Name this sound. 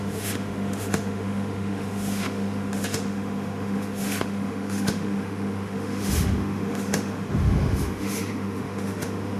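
trading cards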